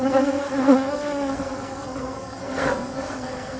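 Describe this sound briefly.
Honeybees buzzing around an opened top-bar hive, a steady hum, with scattered short clicks and knocks throughout.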